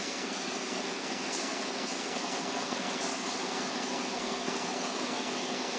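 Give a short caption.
Diesel locomotive idling at a station platform.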